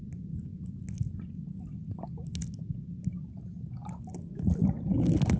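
Underwater sound heard through a submerged camera's housing: a low, muffled rumble with scattered faint clicks, turning into louder knocks and crackling about four and a half seconds in.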